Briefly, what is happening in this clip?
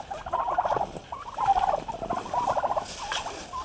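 Domestic turkeys calling over and over in short, pitched calls.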